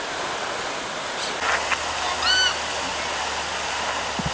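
Steady rush of a fountain spraying into a pond, with a waterbird giving a short call once, about two and a half seconds in.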